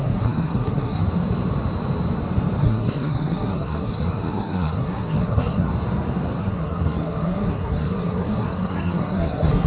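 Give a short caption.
Seattle streetcar running, heard from on board.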